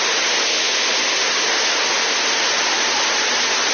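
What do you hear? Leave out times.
Zenith STOL CH750 light aircraft in low, level flight: a steady rush of wind over the outside-mounted camera, with the engine and propeller running steadily underneath.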